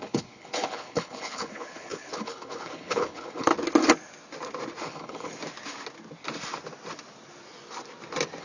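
Hands handling and fitting cardboard model parts together: irregular light taps, scrapes and rustles, with a few louder knocks about three to four seconds in.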